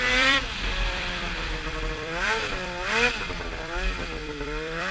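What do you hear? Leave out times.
Snowmobile engine being ridden hard.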